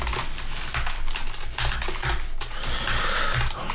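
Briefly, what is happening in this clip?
Typing on a computer keyboard.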